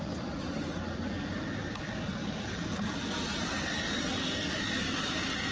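Steady rumble of distant engine noise that slowly grows louder, with two sharp clicks about a second apart near the middle.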